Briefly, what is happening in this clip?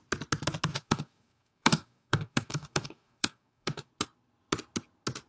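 Computer keyboard keys clicking as a phrase is typed.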